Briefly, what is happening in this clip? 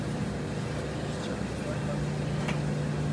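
Steady machine hum of laundromat washers and dryers running, with a low drone that briefly drops out several times.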